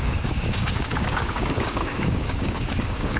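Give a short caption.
Wind buffeting the microphone of a camera riding on a mountain bike down a dirt trail, over a steady low rumble of tyres on the ground, with frequent small rattles and knocks from the bike over rough terrain.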